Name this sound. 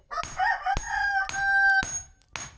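rooster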